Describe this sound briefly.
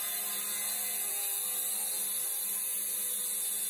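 Holy Stone HS120D quadcopter's guarded propellers whining steadily in a low hover, with several pitches that waver as the drone drifts in ATTI mode.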